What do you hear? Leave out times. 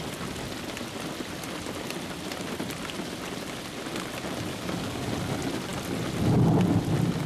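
Steady rain falling during a thunderstorm.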